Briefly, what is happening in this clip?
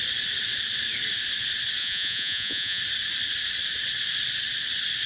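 Steady insect chorus: a continuous high-pitched trilling that does not rise or fall.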